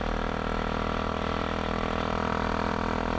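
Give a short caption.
Enduro dirt bike's engine running under way, its pitch climbing and falling several times as the throttle opens and closes.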